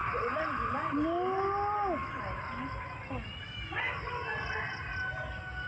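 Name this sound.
rooster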